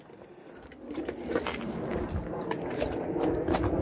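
Footsteps scuffing and grinding across a gritty concrete yard, with small clicks throughout and one sharp clack at the very end.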